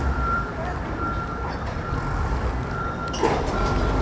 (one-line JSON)
{"title": "Northwest Berkeley, Berkeley, CA, USA - recycling center 2.", "date": "2012-03-27 11:30:00", "description": "five months later, same place -- bottles return worth $17.01, unfortunate business but good noisy, industrial recording", "latitude": "37.88", "longitude": "-122.31", "altitude": "4", "timezone": "America/Los_Angeles"}